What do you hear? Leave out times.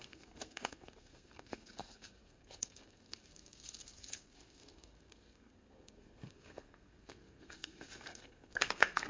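Foil wrappers of Kinder Joy eggs being torn open and crinkled by hand: irregular crisp rustling broken by sharp clicks.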